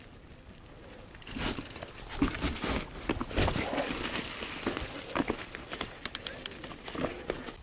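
YT Jeffsy 29er mountain bike rolling along a forest trail, its tyres crackling over dry leaves, twigs and patches of snow, with many sharp clicks and knocks. It starts about a second in and fades near the end.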